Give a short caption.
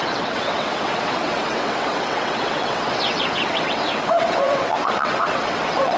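Birds calling over a faint steady hiss.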